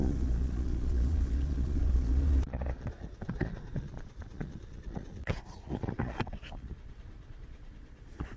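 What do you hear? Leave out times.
Boat engine idling steadily at slow harbour speed.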